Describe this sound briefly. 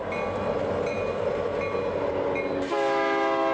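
Air horn of a BNSF EMD SD70MAC diesel locomotive sounding the grade-crossing signal: two long blasts, a short one, and a final long blast, a chord of several tones.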